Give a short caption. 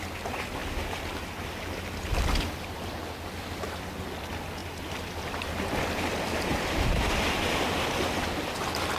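Sea waves washing and breaking against a rock, as a steady wash with a few sudden louder splashes.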